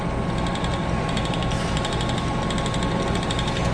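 Ashford Elizabeth 2 spinning wheel turning steadily as yarn is spun: a continuous mechanical whir with rapid, even light ticking.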